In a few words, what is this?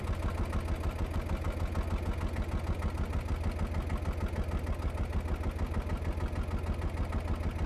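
boat engine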